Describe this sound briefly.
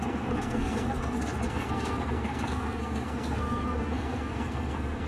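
Heavy earthmoving machinery, bulldozer and dump-truck diesel engines, running steadily, with scattered metallic clanks.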